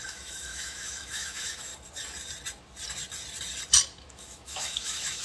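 Hand-cranked rotary drum grater shredding a cucumber, a steady rasping as the turning drum scrapes the cucumber into strands. A sharp knock sounds about three and a half seconds in and again near the end.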